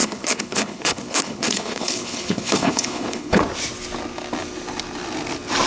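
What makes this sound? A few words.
ratchet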